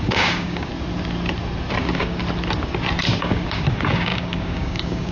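One sharp knock about half a second in, then a quick run of clicks and taps, like small hard objects being handled and set down.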